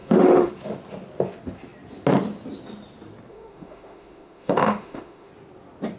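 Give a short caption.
Small filled seed-making dies knocking down onto a tabletop as they are turned upside down and pressed, about five sharp separate knocks.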